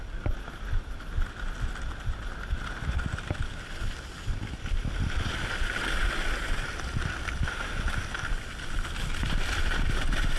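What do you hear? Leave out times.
Skis sliding and scraping over packed snow, a hiss that swells and fades several times during the run, with low rumbles of wind on the microphone.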